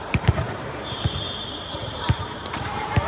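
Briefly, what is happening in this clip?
Indoor volleyball play on a hard gym court: the ball being struck and bouncing in sharp, irregular thuds, with sneakers giving short high squeaks a few times, under players' voices calling out.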